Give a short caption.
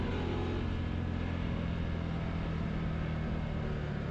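Bajaj Pulsar NS200 single-cylinder engine running under way, heard from the rider's seat.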